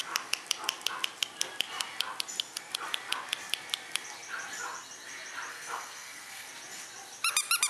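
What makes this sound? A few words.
dog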